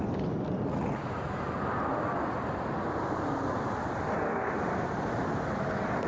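Blue Angels jet formation flying over, a steady rush of jet noise that swells a little about halfway through.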